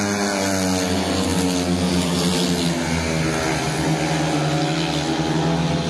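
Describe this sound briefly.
Several speedway motorcycles racing, each a 500cc single-cylinder methanol engine, running under the new silencers. Their engine notes run without a break and swing up and down in pitch as the riders throttle through the bend and pass.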